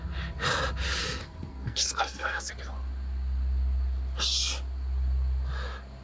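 A man speaking in hushed, breathy bursts, with three short whispered phrases over a steady low rumble.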